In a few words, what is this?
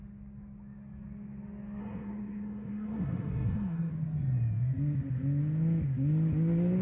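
rally car engine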